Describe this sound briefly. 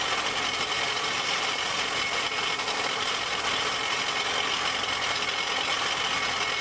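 Benchtop belt-and-disc sander switched on and running steadily, with PVC pipe fittings pressed against the moving abrasive belt to square and smooth their cut ends.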